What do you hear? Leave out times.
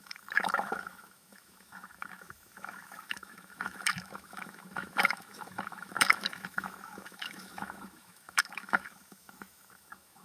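Ocean whitewash splashing and gurgling around a camera at the water's surface, in irregular splashes with a few sharp knocks.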